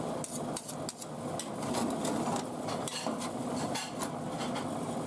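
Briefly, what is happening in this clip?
Metal spatula scraping and tapping on a chilled steel cold-plate pan as frozen cream is chopped and scooped.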